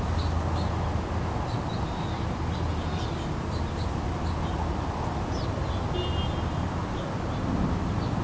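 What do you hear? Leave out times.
Small birds chirping in short, scattered bursts over a steady background rumble.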